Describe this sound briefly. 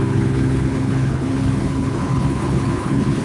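Motorboat engine running steadily at speed.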